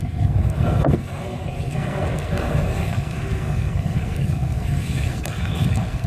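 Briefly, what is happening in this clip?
A few sharp knocks on a narrow wooden boat as a monofilament gill net is handled and fed over its side.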